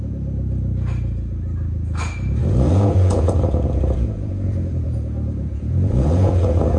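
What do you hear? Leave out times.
Fiat Punto Abarth's turbocharged 1.4-litre four-cylinder being revved while parked: two runs of quick throttle blips, each rising in pitch and dropping back, with a spell of idle between them. The exhaust is a turbo-back system with the resonator deleted.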